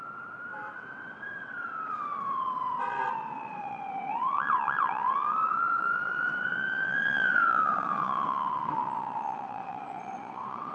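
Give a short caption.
Emergency vehicle siren on a wail setting.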